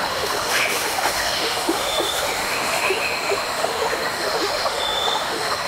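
Ambient river and rainforest sound: a steady wash of trickling, lapping water full of small ticks, with a few short high chirps over a thin steady high tone.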